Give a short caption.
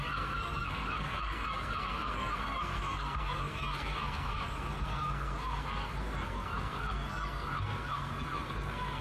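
A flock of geese honking, many short overlapping calls in a continuous chorus.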